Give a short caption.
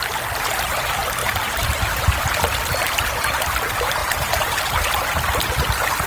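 Steady trickling and splashing of circulating water in a home fish tank, with a fine crackle throughout.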